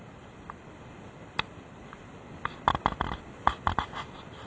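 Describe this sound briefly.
Scratching and sharp clicking from an action camera's case being handled.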